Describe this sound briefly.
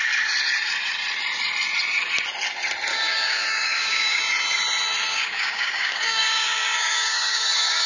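ESU LokSound decoder in an N-scale Atlas ALCO C-628 diesel model sounding its horn through a tiny speaker.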